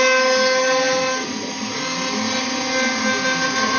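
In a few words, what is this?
CNC router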